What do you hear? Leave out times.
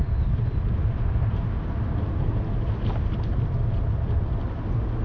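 Road traffic: several cars pass one after another, each a swell of tyre and engine noise that rises and fades, over a steady low rumble of wind on the microphone.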